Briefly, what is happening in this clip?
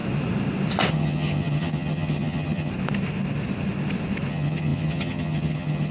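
Cricket chirping in a steady, high, rapidly pulsing trill over a faint low hum, with two sharp clicks.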